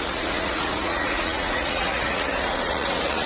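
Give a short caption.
Industrial wet vacuum running steadily, its floor nozzle sucking up muddy water with an even rushing noise.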